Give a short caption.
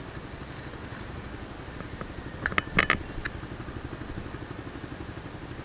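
Motorcycle engine idling steadily with an even low pulsing.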